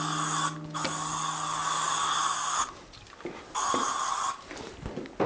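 Aerosol furniture polish sprayed onto a bicycle frame: three bursts of hiss, the middle one about two seconds long.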